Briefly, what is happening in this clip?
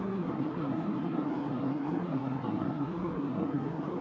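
Steady road and engine noise heard inside a car cruising at freeway speed, an even rush with a faint steady hum running under it.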